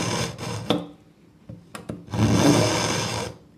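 Kitchen knife blade pulled through an AnySharp tungsten-carbide pull-through sharpener: two scraping strokes of metal on carbide, each about a second long, with a few light clicks between them.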